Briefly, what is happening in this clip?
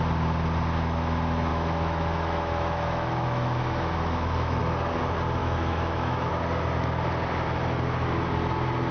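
Cessna 172's single piston engine and propeller running at a steady drone, heard from inside the cockpit through taxi, takeoff and climb.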